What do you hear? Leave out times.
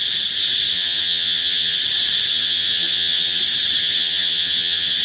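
Jungle insects in a really loud, unbroken chorus: several high, steady buzzing trills at different pitches layered into one constant drone.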